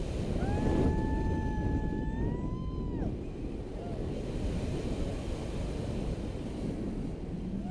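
Strong wind buffeting the camera microphone during a tandem paraglider flight. About half a second in, a person lets out one long held cry, about two and a half seconds long, that rises in pitch at the end, with a few short vocal sounds later.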